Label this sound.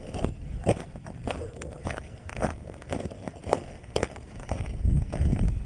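footsteps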